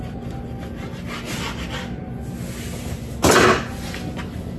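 Knife cutting raw bacon on a plastic cutting board: a run of soft scraping strokes, followed about three and a half seconds in by one short, loud burst of noise.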